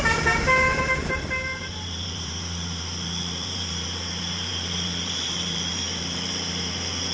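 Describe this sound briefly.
A truck's engine running with a steady low drone.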